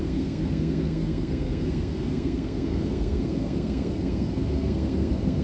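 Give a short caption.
Cabin noise of a Boeing 737 airliner on its takeoff roll.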